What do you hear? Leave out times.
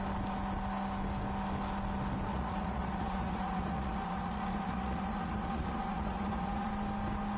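A vehicle engine runs at a steady cruising speed under a heavy rush of wind noise.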